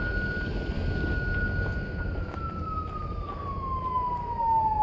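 A siren holds one steady note for about three seconds, then winds slowly down in pitch. Cicadas or crickets shrill steadily underneath.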